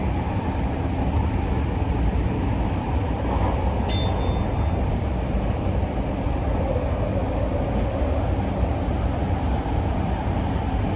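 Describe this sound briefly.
Tokyu 2020 series electric train running through a subway tunnel, heard from inside the front car: a steady low rumble of wheels and running gear.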